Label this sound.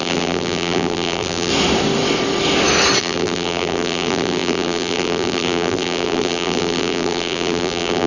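industrial vacuum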